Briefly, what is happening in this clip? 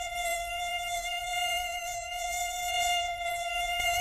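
Mosquito whine, a steady high-pitched buzzing tone.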